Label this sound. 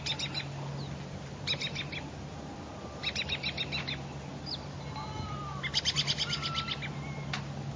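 frying oil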